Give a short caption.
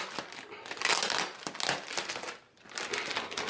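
Packaging crinkling and rustling in irregular bursts as a headrest pillow is unwrapped.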